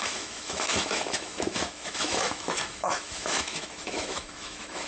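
A measuring cup scooping whole wheat flour and tipping it into a mixing bowl: an irregular run of soft scrapes and knocks.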